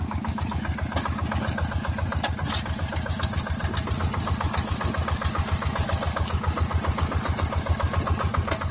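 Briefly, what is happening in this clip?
Two-wheel hand tractor's single-cylinder diesel engine running steadily with a fast, even pulse while it pulls its cage wheels and harrow through flooded paddy mud.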